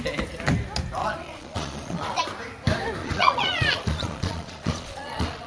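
Hollow thuds of children's feet and hands on a playground slide as they scramble up it, mixed with children's voices, a high child's voice clearest about halfway through.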